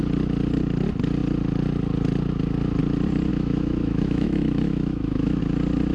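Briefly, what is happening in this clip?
Honda CRF450R dirt bike's single-cylinder four-stroke engine running under a rider on a trail, engine speed rising and falling with the throttle.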